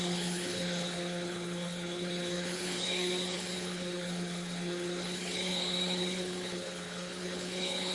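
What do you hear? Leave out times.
Simplicity 5000-series upright vacuum cleaner running, its motor humming at a steady pitch under the rush of air.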